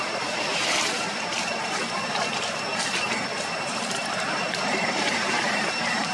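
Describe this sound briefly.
Outdoor forest ambience with a steady high-pitched insect drone, broken by scattered short, louder sounds.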